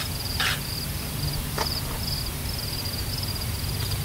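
Insects chirping in a steady, rapidly pulsing high trill over a low wind rumble on the microphone, with a couple of brief faint hisses near the start.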